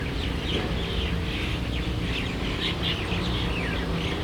勇士堡, Lieyu Township - Birds singing
Birds singing, Abandoned military facilities
Zoom H2n MS +XY
4 November, ~09:00